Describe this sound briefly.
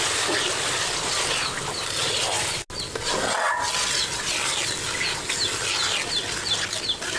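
A white liquid mixture bubbling and crackling in an aluminium wok over a fire as a metal ladle stirs it. Chickens cluck in the background.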